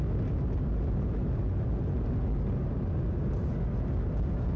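BMW E46 with a swapped N55 turbocharged inline-six heard from inside the cabin while driving at a steady engine speed: loud, steady low-pitched engine, road and wind noise with no revving.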